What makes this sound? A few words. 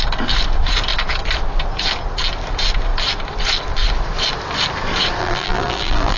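ratchet wrench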